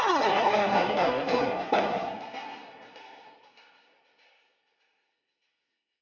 Inspired by Malh007's 808 fx...though created in an entirely different manner
LMMS + TripleOscillator + Calf Reverb